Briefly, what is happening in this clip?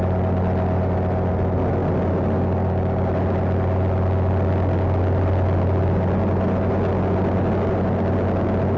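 Parajet Zenith paramotor's two-stroke engine and propeller running steadily at a constant pitch, very loud at the microphone.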